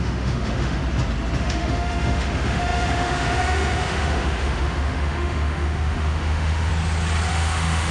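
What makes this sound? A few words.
train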